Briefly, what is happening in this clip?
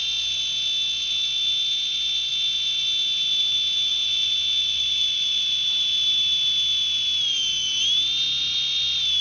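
Small coaxial-rotor toy RC helicopter flying, its motors and rotors making a steady high-pitched whine.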